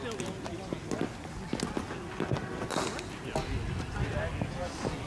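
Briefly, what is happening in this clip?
Sharp cracks of cricket bats striking balls in neighbouring practice nets, a handful of single hits spread out.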